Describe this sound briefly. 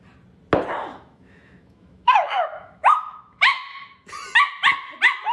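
Dogs barking: several short barks.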